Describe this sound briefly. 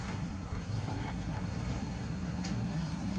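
Off-road vehicle's engine running steadily at low speed on a rough dirt trail, with scattered clicks and knocks from the vehicle jostling over the bumps.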